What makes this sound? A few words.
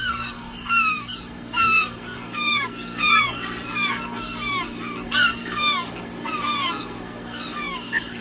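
bird flock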